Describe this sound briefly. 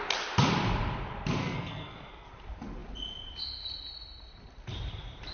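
Volleyball rally in an echoing sports hall.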